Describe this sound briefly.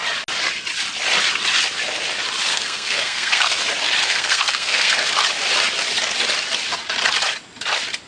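Sand and cement being worked with hand tools: repeated gritty scraping and crunching strokes.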